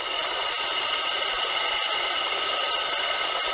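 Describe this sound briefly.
Homemade mini lathe driven by a 24-volt motor, turning an aluminium bar with a cemented carbide cutter.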